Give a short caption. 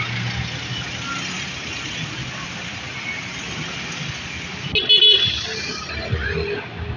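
City street traffic.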